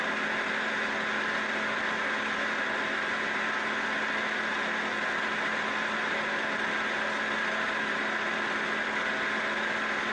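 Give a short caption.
CNC roll turning lathe taking a cut on a metal roll: a steady machine hum with an even hiss of cutting, unchanging throughout.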